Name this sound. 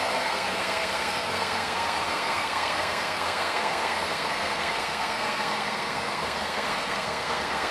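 motorcycle engine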